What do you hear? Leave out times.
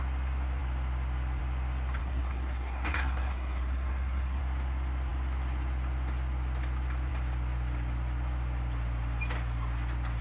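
Bobcat skid-steer loader's diesel engine running steadily while the machine works, backfilling a trench.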